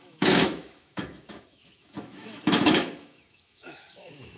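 Packaged metal gazebo parts being handled and shifted among cardboard and plastic wrapping: two loud scraping rustles, one near the start and one about three seconds in, with a few light knocks between.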